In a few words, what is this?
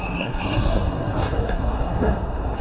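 diesel locomotive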